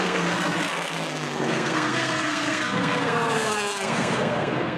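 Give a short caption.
Sports racing cars passing one after another at speed, each engine note sweeping down in pitch as it goes by, in an almost unbroken stream of passes.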